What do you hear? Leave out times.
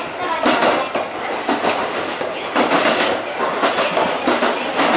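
Tobu 8000 series electric train running over the points and rail joints beyond a station, heard from inside the rear cab: a steady rumble of wheels on rail broken by an uneven run of loud clacks as the wheels cross the switches.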